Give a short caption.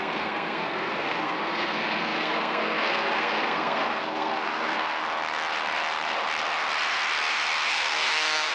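Propeller airplane piston engines. First a plane flies past.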